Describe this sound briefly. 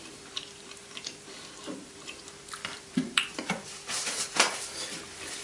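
Close-up chewing and crunching of gingerbread.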